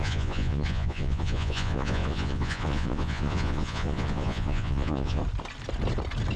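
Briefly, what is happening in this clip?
Wind rumbling on the microphone of a horse-drawn jog cart moving at a trot, mixed with the patter of hoofbeats on the dirt track and the cart's rattle.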